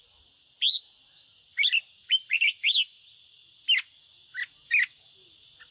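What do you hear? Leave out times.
Red-whiskered bulbul giving fast, harsh chattering scold calls ('ché'), in bursts of short sharp notes with brief pauses. These are the agitated calls played to fire up captive bulbuls.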